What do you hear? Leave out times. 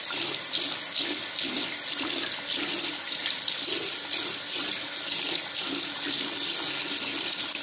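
Tap water running into a sink and splashing over an electric shaver's foil head as it is rinsed by hand to wash out shaved stubble.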